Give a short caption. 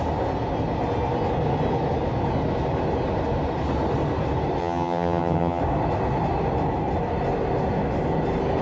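Electric JR local train running along the track: a steady, even rumble of wheels on rails that holds without a break.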